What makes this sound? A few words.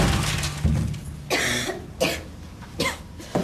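cough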